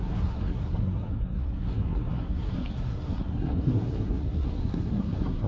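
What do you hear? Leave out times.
Wind rushing across the microphone of a skier's camera while skiing downhill: a steady low rumble, with scattered faint ticks on top.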